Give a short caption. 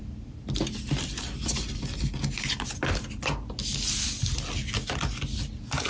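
Tarot cards being shuffled and handled.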